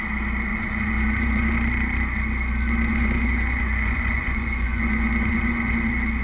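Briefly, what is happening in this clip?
Remote-control truck driving across a tiled floor, heard from a camera mounted on the truck: its motor and gears whine at a steady pitch over a heavy low rumble.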